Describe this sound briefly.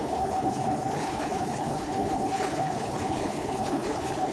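Rice grains being stirred and scraped with a steel ladle in a large stainless-steel pot as they toast in oil before the water goes in.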